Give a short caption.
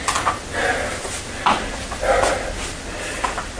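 Light footsteps and shoe scuffs on a wooden floor as a person moves and squats, with a handful of short sharp taps scattered through.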